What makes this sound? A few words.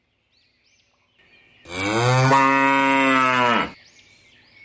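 cow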